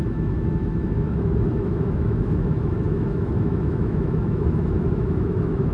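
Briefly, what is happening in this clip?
Boeing 737-500 cabin noise at a window seat over the wing while taxiing onto the runway: a steady low rumble of the CFM56-3 engines at taxi power and the rolling airframe.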